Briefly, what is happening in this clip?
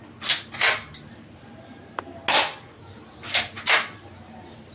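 Full-metal Glock-style airsoft pistol firing BBs one at a time at a CD target: sharp snapping cracks at irregular intervals, several coming in close pairs.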